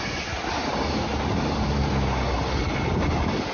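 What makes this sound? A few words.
freight train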